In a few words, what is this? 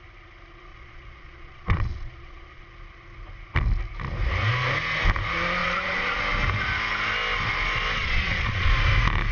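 car engine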